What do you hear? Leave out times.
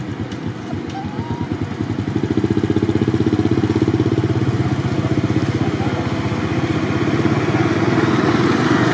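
Motor vehicle engines running steadily, swelling louder and fading several times as vehicles pass.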